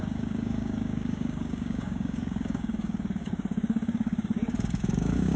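Rusi 125 single-cylinder four-stroke motorcycle engine, fitted in a small jet boat, running steadily with a fast even beat. Near the end its beat shifts and it grows louder.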